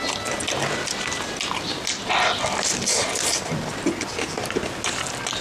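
Close-up eating sounds of someone chewing a mouthful of food eaten by hand, with many short, sharp mouth clicks and smacks coming irregularly.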